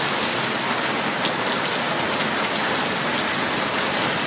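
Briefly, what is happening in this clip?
Heavy rain falling steadily, streaming off a fabric awning and splashing into water running over the ground, with a dense patter of drops throughout.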